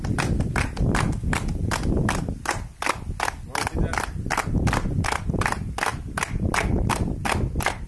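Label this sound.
hand clapping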